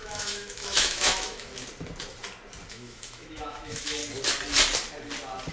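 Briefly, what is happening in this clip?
Foil trading-card pack wrappers being torn open and crinkled.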